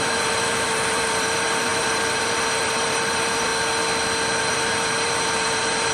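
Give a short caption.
Hoover WindTunnel 3 High Performance upright vacuum cleaner running steadily at full speed: a loud, even motor whine over a rushing airflow, holding the same pitch.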